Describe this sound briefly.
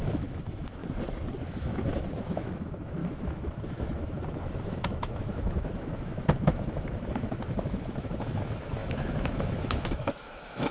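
Longboard wheels rolling on an asphalt path.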